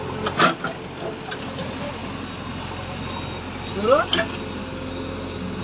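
JCB 3DX backhoe loader's diesel engine running steadily under load as the backhoe digs out brush. There is a sharp crack about half a second in, and a quick rising sound about three and a half seconds in.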